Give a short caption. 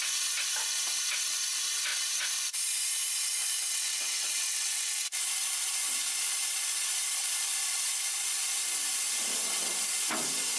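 Steam locomotive venting steam.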